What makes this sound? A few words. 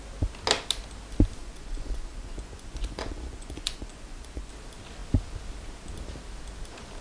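computer mouse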